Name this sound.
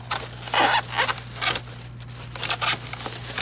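plastic bag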